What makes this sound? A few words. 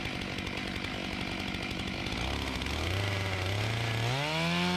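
chainsaw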